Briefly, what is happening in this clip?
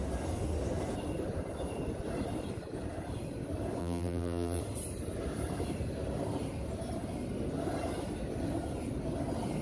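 Cars of a CSX double-stack container train rolling past: a steady rumble of steel wheels on rail, with occasional sharp clicks.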